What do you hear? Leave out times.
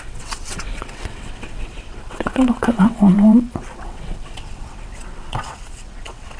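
Paper cut-outs rustling and clicking as they are picked through by hand in a metal tin and a box, in a series of small, irregular handling noises. A woman's voice murmurs briefly a few times.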